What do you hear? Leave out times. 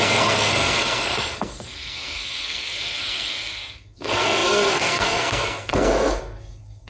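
A man blowing air by mouth into a blue disposable glove, inflating it like a balloon with about five long hard puffs and quieter hissing between them.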